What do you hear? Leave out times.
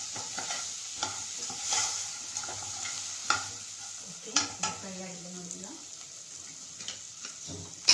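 Drumstick pieces, tomato and spices frying in oil in a pot, sizzling steadily while a ladle stirs them, with sharp clinks of the ladle against the pot.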